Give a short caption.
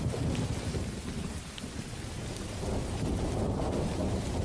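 Thunderstorm: rain falling with rolling thunder.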